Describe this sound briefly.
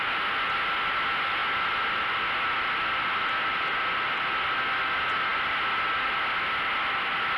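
RC model airplane's motor and propeller running at a steady pitch, heard from a camera mounted on the plane, under a loud rush of air.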